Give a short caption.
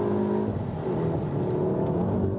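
Volkswagen MK7 Golf R's turbocharged 2.0-litre four-cylinder engine under load on track, heard from inside the cabin.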